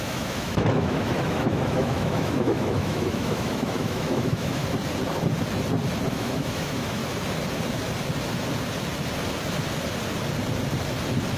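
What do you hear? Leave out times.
Waterfall in full flood: a steady, heavy rush of muddy floodwater pouring over the falls.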